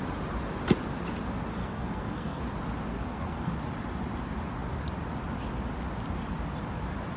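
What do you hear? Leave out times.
City street noise heard from a moving bicycle: steady traffic and wind rumble.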